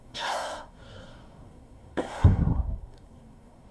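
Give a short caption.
Mouth and breath sounds of someone finishing a drink of water from a glass.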